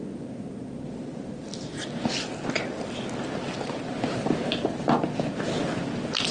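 Gloved hands handling a stethoscope and small instruments over a cotton patient gown: soft rustling with several sharp clicks in the second half, after a quiet start. Soft speech begins at the very end.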